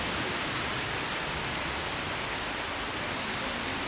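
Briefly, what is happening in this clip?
Wind blowing through a reed bed.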